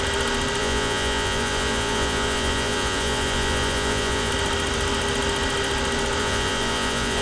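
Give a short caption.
Steady electrical hum with an even hiss and a few fixed high tones that never change, with no sound from the filmed scene.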